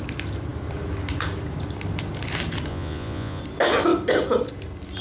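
A person coughing, three short sharp coughs in quick succession about four seconds in, over a steady low hum.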